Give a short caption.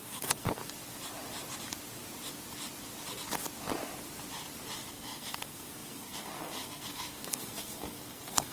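Pencil sketching on paper: faint scratching strokes, broken by occasional sharp clicks, over a faint steady hum.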